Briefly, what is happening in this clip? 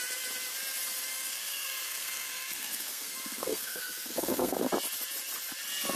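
Power tool working rust off a steel claw hammer head: a steady motor whine under a harsh abrasive hiss.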